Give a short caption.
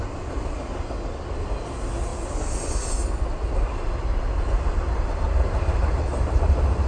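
Double-stack intermodal container cars of a freight train rolling past: a steady low rumble of steel wheels on rail.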